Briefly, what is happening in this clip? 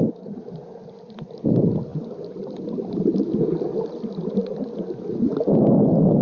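Muffled underwater sound picked up through an iPhone's sealed Lifeproof case: water sloshing and gurgling in long swells, with many dull knocks.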